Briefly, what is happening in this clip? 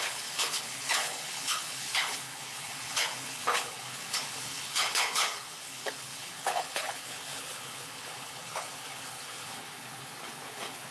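Sliced beef, onions and green peppers sizzling on a hot flat-top griddle.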